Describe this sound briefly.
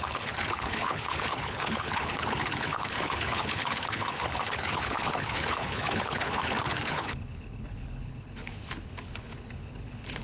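A horse pulling a carriage.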